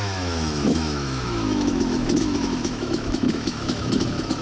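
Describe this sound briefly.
Kawasaki KX125's 125 cc single-cylinder two-stroke engine running under way.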